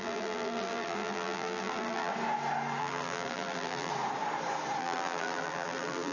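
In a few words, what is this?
kart engine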